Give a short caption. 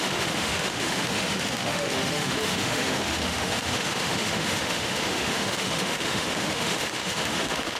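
Heavy rain pouring onto a car's roof and windshield while driving through a thunderstorm's rain core.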